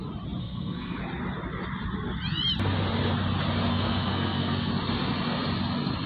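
Passing road traffic: a steady rush of vehicle noise that grows louder about two and a half seconds in, with a low engine hum for a few seconds, just after a brief high rising chirp.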